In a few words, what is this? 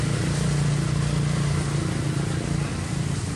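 engine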